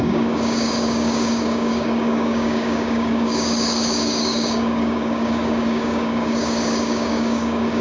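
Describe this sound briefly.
A steady low hum runs throughout.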